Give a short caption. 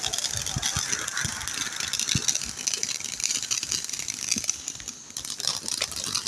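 Ground fountain firework spraying sparks: a steady hiss with scattered crackles and pops.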